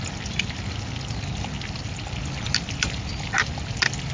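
A handful of sharp little clicks and snaps in the second half from the fiber holder clamps of a Fujikura fusion splicer as a fiber end is set and clamped in the machine, over a low steady background.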